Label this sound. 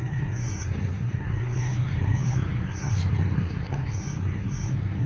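cricket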